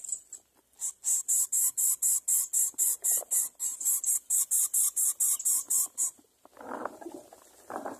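Greater coucal nestling begging: a fast, even run of short, high, hissing calls, about five a second, with a short break near the start, stopping about six seconds in. Two lower rustling scuffles in the nest follow.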